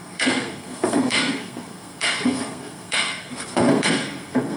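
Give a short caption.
Electric fence pulsing.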